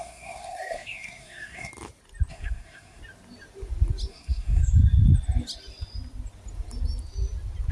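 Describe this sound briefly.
Small birds chirping and calling, short high calls scattered all through.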